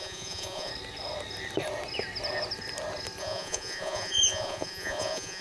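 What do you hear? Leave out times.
Night chorus of frogs and insects.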